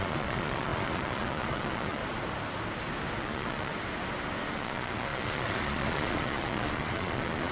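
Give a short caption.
Sea surf washing over a rocky shoreline: a steady hiss of water that swells and eases several times as waves come in.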